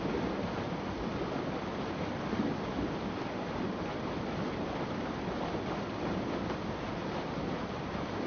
南華村, Ji'an Township - irrigation waterways
Streams of sound, Hot weather, Farmland irrigation waterways
Zoom H2n MS+XY
Ji-an Township, 花23鄉道, 28 August 2014, 08:45